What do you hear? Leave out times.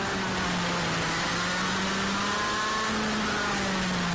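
Engine of a Formule 20.000 single-seater race car heard from on board at racing speed, its pitch climbing and dropping again and again as it accelerates and backs off through the corners, over a steady rush of wind and road noise.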